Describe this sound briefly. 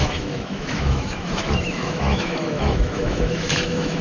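Wind buffeting the camera microphone in irregular low rumbles as a spinning rod and reel is worked.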